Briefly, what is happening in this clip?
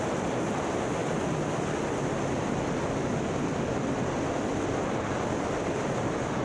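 Motorcycle riding with wind rushing hard over the camera's microphone, the engine's drone faint underneath the rush.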